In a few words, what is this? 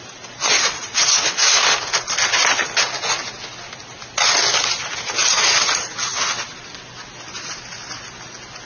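scissors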